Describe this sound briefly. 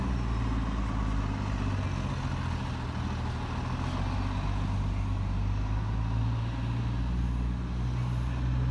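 City transit buses running and moving off in street traffic, their low engine note shifting in pitch as they pull away.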